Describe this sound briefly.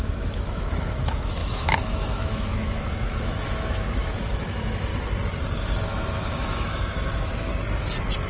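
Steady low drone of a distant engine, with faint steady tones over a rumble. A few sharp clicks stand out.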